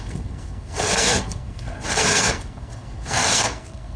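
Saw chain on a Bluemax 22-inch chainsaw bar being pulled around the guide bar by a gloved hand in four rasping strokes about a second apart. This is a hand check of chain tension just after the retaining nuts were tightened; the chain feels a little tight but still moves.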